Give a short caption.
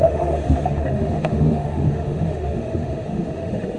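Underwater sound picked up by a camera in its housing: a steady low muffled rumble.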